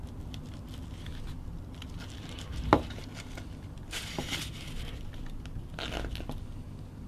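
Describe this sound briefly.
Small detail knife cutting into a wooden block in short scraping strokes, coming in scattered bursts.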